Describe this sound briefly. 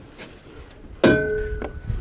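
Knocks and clunks of fladry reels and gear being handled on a pickup tailgate and trailer.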